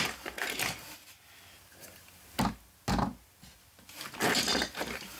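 Hands rummaging through a cardboard box of small plastic toy figures: irregular bursts of rustling and clattering, with two dull thunks against the box about two and a half seconds in.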